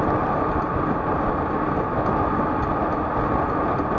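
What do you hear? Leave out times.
A vehicle travelling at a constant speed, making a loud, even running noise with a steady hum that holds unchanged throughout.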